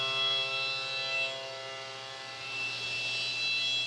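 Three-axis CNC mill roughing off stock: a steady whine of several held tones from the spinning cutter, over the hiss of coolant spraying against the enclosure's glass doors. The whine eases briefly in the middle, then picks back up.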